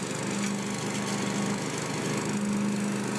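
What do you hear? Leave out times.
Truck-mounted Giant-Vac leaf loader's engine running steadily at working speed while its hose sucks up dry leaves, with a constant crackling rattle of leaves and debris going through the hose and fan.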